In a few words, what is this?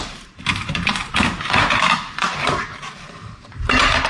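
reciprocating saw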